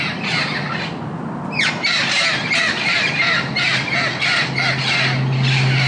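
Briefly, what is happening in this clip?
Parrot squawking in rapid runs of harsh calls, in several bouts broken by brief pauses.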